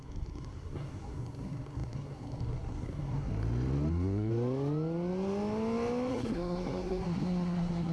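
Motorcycle engine idling, then revving up as the bike pulls away, its pitch rising for about three seconds. The pitch drops suddenly at an upshift about two-thirds of the way in, then holds steady.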